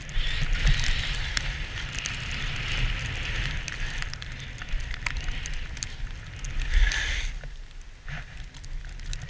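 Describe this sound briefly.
Skis hissing through snow on a downhill run, the hiss swelling and fading again and again, over a steady low wind rumble on the camera microphone.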